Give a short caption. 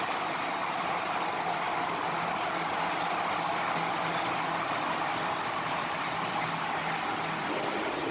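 Hong Kong MTR M-Train electric multiple unit running, heard from inside the passenger car: a steady rumble of wheels and running noise.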